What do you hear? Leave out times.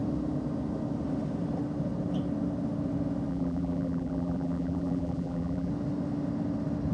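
ASV PT-100 compact track loader's diesel engine running steadily as the machine is operated.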